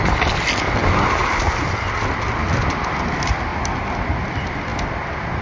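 Strong wind buffeting the phone's microphone: a steady rushing, rumbling noise, with a few light clicks.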